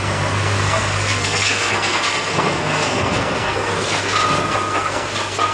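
Caterpillar 988K wheel loader running under load as it lifts and tips a bucket of quarry rock into the body of a Cat 775G dump truck, with rock rattling into the steel bed. From about four seconds in a reversing alarm beeps, each beep long and at one pitch.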